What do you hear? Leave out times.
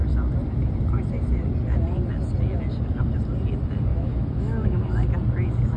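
Steady low rumble of a moving road vehicle heard from inside: engine and tyre noise on the highway.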